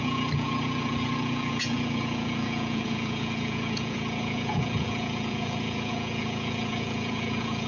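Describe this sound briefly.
Generator engine fuelled on wood gas running steadily under the load of an electric log splitter, with the splitter's motor whine shifting pitch a couple of times as the ram works.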